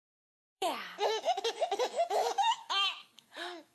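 A baby laughing: a fast run of high-pitched laughs starting about a second in and lasting about two seconds, then one shorter laugh near the end.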